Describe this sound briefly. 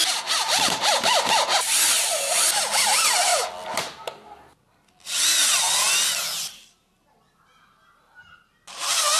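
Power drill running in five separate bursts, drilling into plywood. The first burst holds a steady speed; in the later ones the motor's pitch rises and falls as the trigger and the load change.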